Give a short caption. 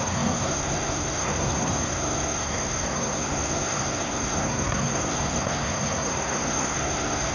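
Late-summer insect chorus: a steady, high-pitched trilling with a thin, unbroken whine beneath it.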